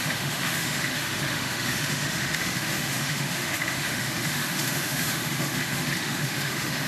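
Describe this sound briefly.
Marinated steak frying in oil in a non-stick pan, a steady sizzle, over a steady low hum.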